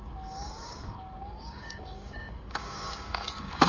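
Building door-entry intercom panel: short keypad beeps, then a rising ringing tone repeated about three times as it calls the flat. Nearly three seconds in the door-release buzzer starts, and a sharp click just before the end marks the lock opening.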